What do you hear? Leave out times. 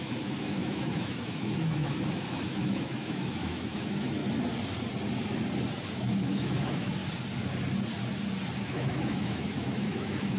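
Workshop machinery running: a steady loud rushing noise with a low rumble underneath.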